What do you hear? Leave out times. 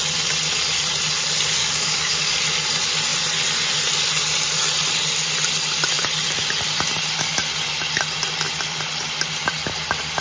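Abalone in their shells sizzling in a wok.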